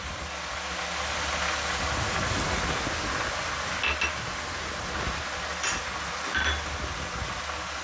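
A pot of leafy greens and tomatoes cooking on a stove, with a steady hiss and low hum, broken by a few sharp clicks in the second half.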